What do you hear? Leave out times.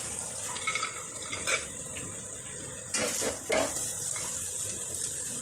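Slotted metal spoon scooping cooked rice out of a steel pot and onto a ceramic plate: a few scattered soft scrapes and clicks over near silence.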